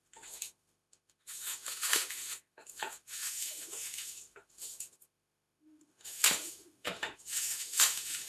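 Thin black plastic packaging crinkling and tearing as it is pulled open by hand, in irregular rustling bursts with two pauses of about a second.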